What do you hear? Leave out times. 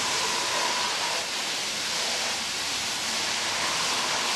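Fire hose stream spraying water onto a burning truck: a loud, steady hiss of spray.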